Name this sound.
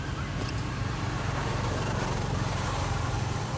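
traffic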